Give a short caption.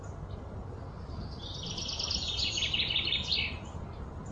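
Wild birds calling.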